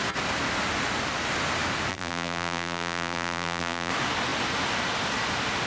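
Heavy thunderstorm downpour: a steady, dense hiss of rain and hail falling, which cuts out very briefly twice.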